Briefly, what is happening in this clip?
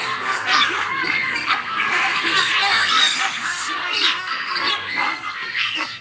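A troop of baboons barking and screaming in alarm.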